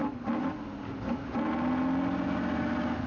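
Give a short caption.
Tatra 813 8x8 truck's air-cooled V12 diesel working under load as it climbs over a steep rutted dirt slope, its pitch rising and falling with the throttle.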